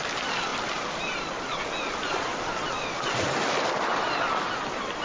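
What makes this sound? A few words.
sea waves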